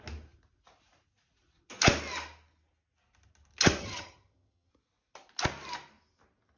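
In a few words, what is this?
nail gun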